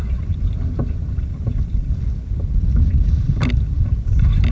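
Low rumble of wind on the microphone and water against the hull of a moving pedal boat, with a few light knocks and one sharp knock about three and a half seconds in.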